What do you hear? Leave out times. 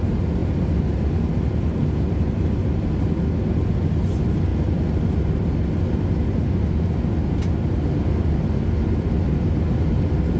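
Jet airliner cabin noise in flight: a steady, loud low rumble of the engines and airflow, heard from inside the cabin at a window seat over the wing.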